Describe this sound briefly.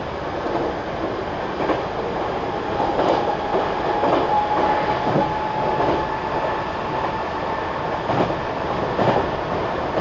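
Meitetsu 3300 series electric train running.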